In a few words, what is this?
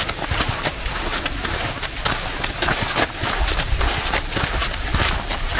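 footsteps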